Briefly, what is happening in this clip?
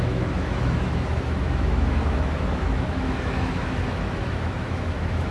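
Steady low rumble with a hiss over it, typical of a stove burner running under a pot of simmering broth.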